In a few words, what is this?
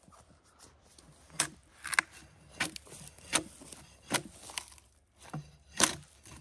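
log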